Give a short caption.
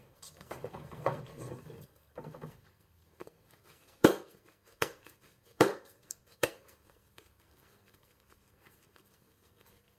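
Rolling pin rolling out small rounds of pita dough on a board.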